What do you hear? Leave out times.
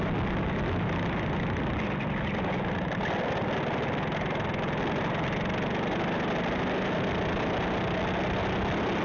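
Racing kart engine running hard at speed, recorded from the kart itself. It is loud and flat, close to distortion, and its pitch rises and falls a little.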